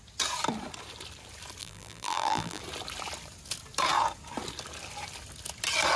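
Wet splashing sounds from a pot of thick drumstick curry with ground coconut paste, four short bursts about two seconds apart.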